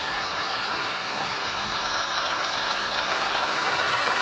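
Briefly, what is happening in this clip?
HO scale model freight train led by an Athearn ES44AC locomotive rolling past on the track.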